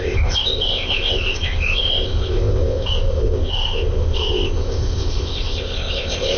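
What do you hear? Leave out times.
Many short, high-pitched chirping calls coming and going throughout, over a low steady rumble.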